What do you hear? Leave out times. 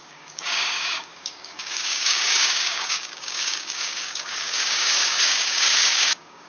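Small fire in a tin can under a wire grill hissing loudly as it pours out thick white smoke: a short hiss.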